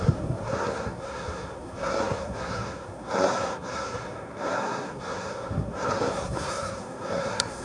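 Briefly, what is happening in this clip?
A person breathing heavily close to the microphone.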